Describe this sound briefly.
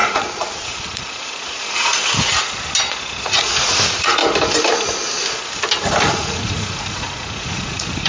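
Irregular metal clicks and taps of a hand tool on the nuts that hold the fan motor to the top grille of a heat pump's outdoor unit, as they are tightened down. A few of the clicks ring briefly.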